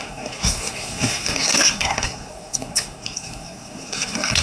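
A person chewing a mouthful of tough chickpeas and rice, heard as soft wet mouth clicks with one louder crunch about one and a half seconds in.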